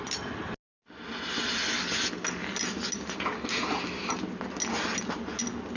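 Silicone spatula stirring and scraping thick cooked semolina dough around a nonstick pan, with soft scrapes and light knocks on the pan. The sound cuts out for a moment about a second in.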